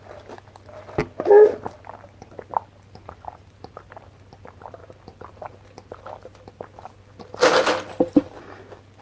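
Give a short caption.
Close-miked chewing of fast food.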